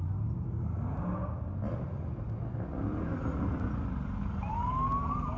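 Off-road race vehicles, trophy trucks and a race buggy, driving slowly past with their engines running in a deep, steady drone. Near the end a siren starts wailing over them, rising and falling.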